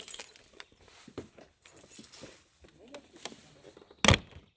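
Small clicks and rattles as someone climbs in through a motorhome's side habitation door, then the door shuts with a sharp bang about four seconds in.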